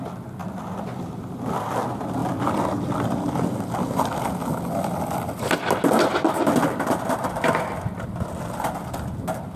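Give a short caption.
Skateboard wheels rolling over rough asphalt.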